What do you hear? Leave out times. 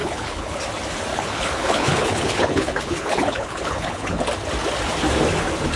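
Seawater surging and sloshing in a narrow gully between coral rocks, a continuous wash that swells and eases.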